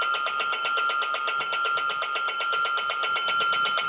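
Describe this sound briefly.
Station platform electric bell ringing continuously with a rapid, even clatter and a shrill steady tone.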